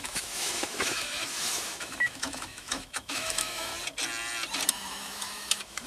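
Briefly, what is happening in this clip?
A GM six-disc in-dash CD changer ejecting its discs one after another: a small motor whirs and the mechanism clicks as each disc is fed out of the slot, several times over.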